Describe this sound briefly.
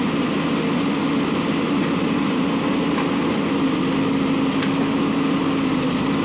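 JCB backhoe loader's diesel engine running at a steady speed, a constant hum that neither revs up nor drops, while the backhoe arm digs soil.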